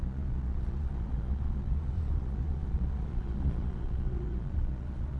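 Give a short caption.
Outdoor rumble.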